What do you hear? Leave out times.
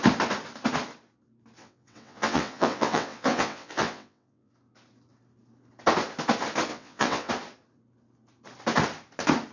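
Spinning ceiling fan blades repeatedly striking a birthday balloon and its ribbon.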